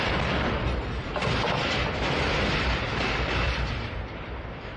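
Tail end of a double-stack intermodal freight train rolling away. A steady rumble of steel wheels on rail is broken by two pairs of sharp clicks as car trucks cross rail joints, then it fades as the last well car recedes.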